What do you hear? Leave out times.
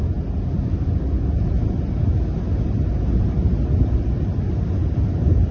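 Tipper truck driving along an open road: steady low engine and tyre rumble.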